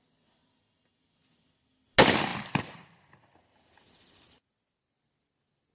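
An explosion: one loud blast about one and a half seconds in, a second sharp crack about half a second later, then a fading rumble. A quieter noise follows around three and a half seconds in and stops abruptly.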